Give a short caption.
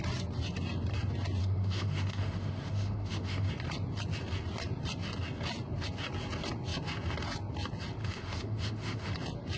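A folded stack of paper banknotes being counted by hand, the notes flicked off one at a time with the fingers: a fast, irregular run of papery flicks and rustling.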